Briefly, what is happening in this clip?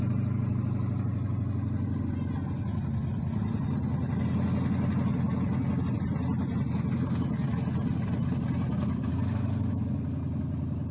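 Freshly rebuilt Ford Coyote 5.0 V8 in a Mustang running after its rebuild.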